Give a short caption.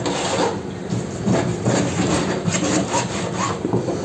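Large kitchen knife cutting through raw beef tripe on a plastic cutting board: faint, irregular short strokes of the blade scraping and tapping on the board.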